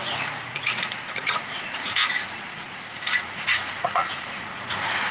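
Socket wrench turning and tightening the connecting-rod cap bolts on a Maruti Suzuki Eeco engine's crankshaft: irregular metallic clicks and clinks of the tool on the bolts, with a short ringing clink about three and a half seconds in.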